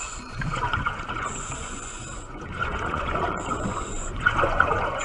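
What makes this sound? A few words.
underwater noise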